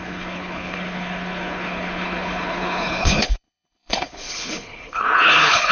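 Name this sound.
mousetrap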